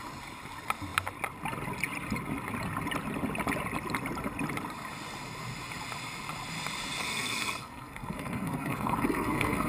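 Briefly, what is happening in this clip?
Scuba regulator breathing heard underwater.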